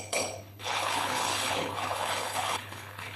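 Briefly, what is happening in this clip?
A spoon clinking and tapping against a metal mesh strainer over a glass.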